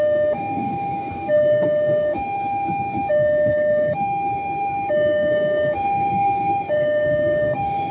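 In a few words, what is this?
siren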